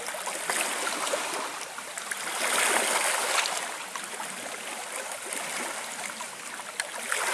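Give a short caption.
Small waves washing onto an estuary shore.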